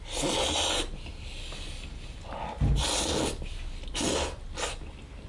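A person slurping up pad thai noodles from chopsticks: a long slurp just after the start, another about three seconds in, then two short ones.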